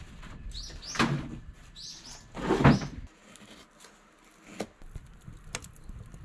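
Wooden sauna wall panels being handled, knocking twice about a second and a half apart, with a few short bird chirps. After that it goes quieter, with a few sharp clicks.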